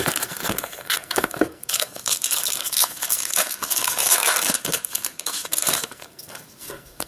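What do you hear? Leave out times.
A foil baseball card pack being torn open.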